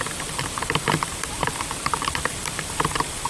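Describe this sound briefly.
Tennis ball being struck by rackets and bouncing on the clay court during a rally.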